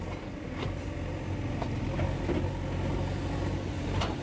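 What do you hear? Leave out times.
Diesel engines of a JCB backhoe loader and a Tata 3718 tipper truck running hard under load as the backhoe bucket pushes the truck, which is stuck in loose dirt and struggling to move. The engine note steps up and down in pitch several times, with sharp clanks and knocks scattered through.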